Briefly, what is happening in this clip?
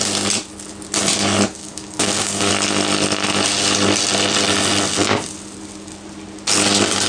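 High-voltage arc from a microwave oven transformer crackling and buzzing against a smashed LCD TV panel in four bursts.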